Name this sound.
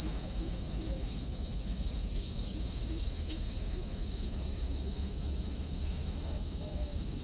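insects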